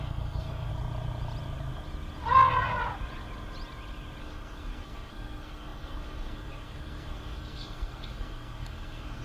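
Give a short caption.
Wild outdoor animal sounds.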